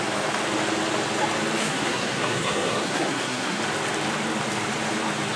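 Steady outdoor background noise: an even hiss with a low hum beneath it, unchanging throughout.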